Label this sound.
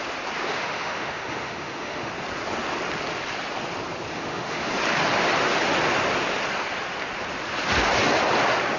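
rushing noise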